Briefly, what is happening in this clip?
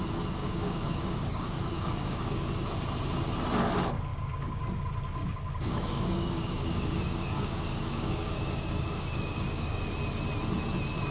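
Hand-held power drill whining as it works into the top of a steel heating-oil tank, its pitch wavering under load.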